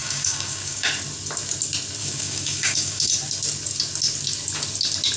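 Flour-coated chicken pieces frying in hot oil in a pan: a steady sizzle broken by frequent sharp crackles and pops.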